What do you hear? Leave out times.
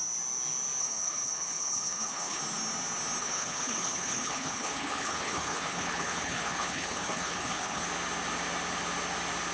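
Wabeco D6000 lathe's inverter-fed 3 kW three-phase motor and belt drive running at a steady speed: a steady hum with a high whine.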